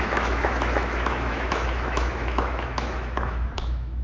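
Audience applauding, with many sharp individual claps, over a steady low hum. The applause dies away about three seconds in.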